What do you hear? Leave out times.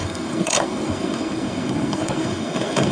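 Plastic LEGO pieces clicking and knocking together as a battery box and bricks are handled and pressed onto a model train locomotive.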